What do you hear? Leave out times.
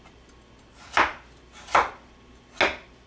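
Chef's knife slicing a carrot into half-moons on a plastic cutting board.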